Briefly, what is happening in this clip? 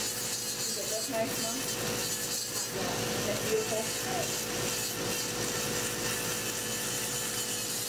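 Electric rotary nail drill grinding down a thick, lifted toenail: a steady motor whine under a constant gritty grinding. The nail is being filed back because it has become too hard to cut with nippers.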